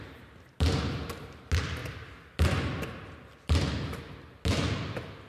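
A basketball bouncing slowly on a hard floor, five bounces about a second apart, each with a long echo that dies away.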